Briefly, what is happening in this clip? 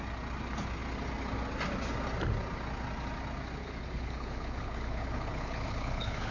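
Scania tractor-trailer's diesel engine running.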